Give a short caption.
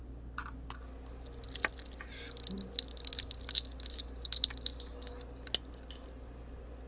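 Scattered small clicks and knocks of 3D-printed plastic frame parts being handled and a screwdriver driving bolts into them.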